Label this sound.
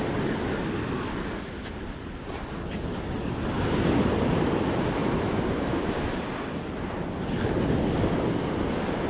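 sea waves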